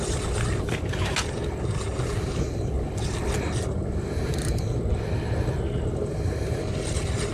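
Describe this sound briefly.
Steady low rumble of wind and water around a small fishing boat.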